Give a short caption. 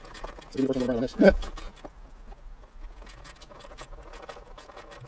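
A hand ratchet wrench clicking rapidly and steadily as bolts on the engine's top end are run in, after a few spoken words.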